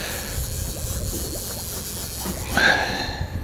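Steady rushing hiss of wind and water around an open fishing boat, with a brief breathy sound about two and a half seconds in.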